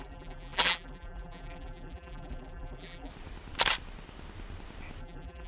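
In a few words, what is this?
camera shutter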